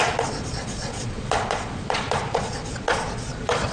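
Chalk writing on a blackboard: a string of about ten short, sharp taps and ticks of the chalk against the board, coming irregularly as letters and an arrow are written.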